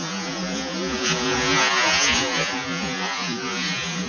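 A hooked coho salmon thrashing at the surface, the splashing swelling to its loudest about two seconds in, over a steady low buzzing hum.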